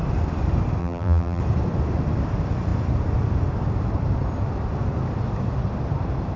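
Steady low rumble of riding a motorcycle in city traffic: the bike's engine and wind buffeting the camera microphone, with surrounding traffic mixed in.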